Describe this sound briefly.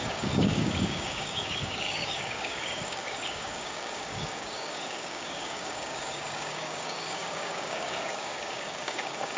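Steady high-pitched insect drone.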